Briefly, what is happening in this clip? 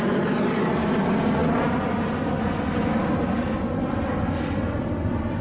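Sukhoi Superjet 100 twin-turbofan airliner climbing out at takeoff power and passing close by, a loud steady jet noise.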